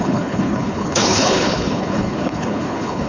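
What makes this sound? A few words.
bang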